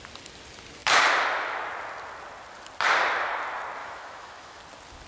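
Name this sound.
gunshot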